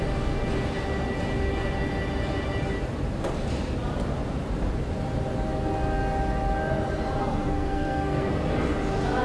[Zoom H4n Pro] Creaking wooden ceiling/floor of the room above.
Mechelen, Belgium